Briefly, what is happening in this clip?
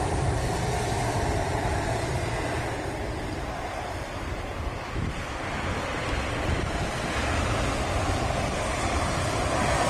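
Ryanair Boeing 737-800's jet engines during its landing.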